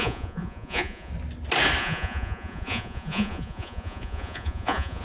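Lycoming aircraft engine being turned slowly by hand at the propeller flange for a crankshaft run-out check: scattered metallic clicks from the engine, with one loud, ringing clack about two seconds in.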